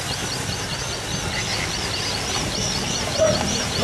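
A bird repeats a short, high, arching note about three times a second. Near the end, several louder, lower, fowl-like calls break in.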